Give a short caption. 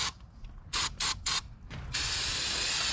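Aerosol can of carburetor cleaner spraying: a quick series of short spurts.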